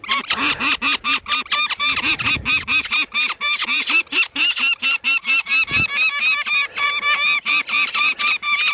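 Young peregrine falcon chick calling in a long rapid run of harsh, repeated cries (the eyas's alarm cackle), kept up while it is held and banded.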